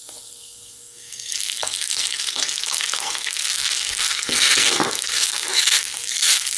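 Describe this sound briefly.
Garlic and rice frying on a flat hot plate.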